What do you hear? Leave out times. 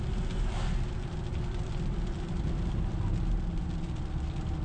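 Inside a car driving on a rain-soaked highway: steady low road and engine rumble with tyre hiss on wet pavement.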